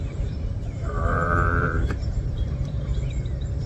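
A man's voice drawing out one long, bleat-like syllable ("All...") for about a second, over a steady low background rumble.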